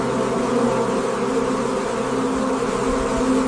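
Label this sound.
bees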